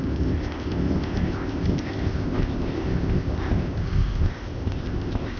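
Wind buffeting the microphone in a steady rumble, with faint irregular high clicks as a conventional fishing reel is cranked to bring in a hooked fish.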